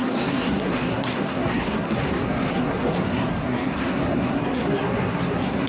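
Instant noodles being eaten fast by hand: wet chewing, slurping and squelching with scattered small clicks, over a steady low hum.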